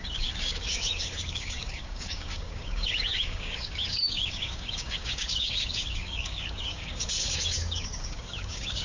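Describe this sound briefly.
A flock of budgerigars chirping and chattering: a steady run of quick high chirps.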